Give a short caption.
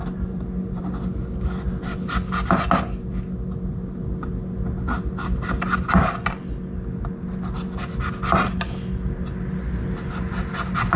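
A chef's knife slicing a cucumber on a wooden cutting board.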